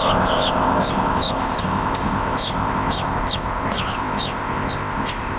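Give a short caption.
Class 158 diesel multiple unit's underfloor diesel engines running as the train moves away, the engine note fading steadily. Small birds chirp throughout.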